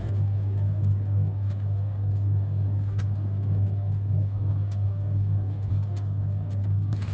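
Commercial tumble dryers running: a steady low hum with an even whirr over it and a few faint ticks.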